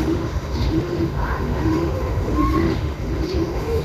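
Pigeons cooing, a run of repeated low coos, with a few higher bird chirps over them.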